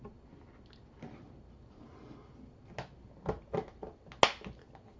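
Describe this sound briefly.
A few sharp clicks and knocks as a cardstock explosion box is handled and moved on a craft mat.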